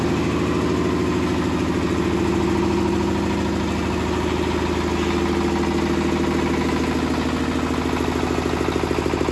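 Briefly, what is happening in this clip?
Stationary single-cylinder diesel engine of a firewood-splitting machine running steadily, its firing pulses fast and even.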